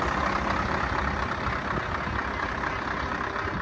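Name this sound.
truck engine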